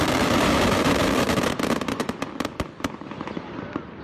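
Daytime coloured-smoke fireworks going off in a barrage: a loud dense rush of many launches at once, then a rapid string of sharp cracks around the middle that thins out and fades.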